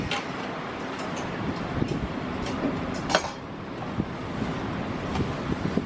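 Food-stall kitchen work over a steady background hum: metal tongs clicking against stainless-steel trays of broth, with one sharp metallic click a little past halfway. Dull knocks of a cleaver on a wooden chopping block follow near the end.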